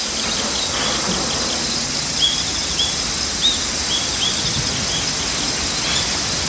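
Outdoor countryside ambience: a steady hiss of insects, with short high bird chirps coming every second or so.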